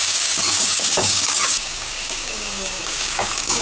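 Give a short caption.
Chopped onion, green chilli and sliced vegetables sizzling in hot oil in a frying pan, with a metal spatula stirring and scraping against the pan in clusters of clicks and knocks.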